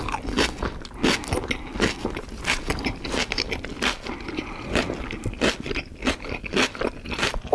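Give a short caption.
Close-miked eating: a steady run of sharp crunching bites and chewing.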